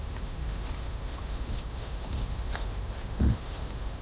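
Wild boar giving one short, low grunt about three and a half seconds in, with faint ticks and rustles in the leaf litter around it.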